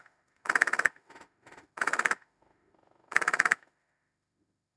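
Polarstar HPA-engined A&K M249 SAW airsoft gun firing four short full-auto bursts, each a rapid, even rattle of shots, the last ending about three and a half seconds in.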